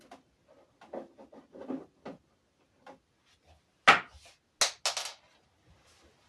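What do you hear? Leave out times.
Handling noise from taking apart an iMac G3's plastic case by hand and with a tool: irregular clicks, knocks and scraping of plastic, with a few sharper, louder clicks late on.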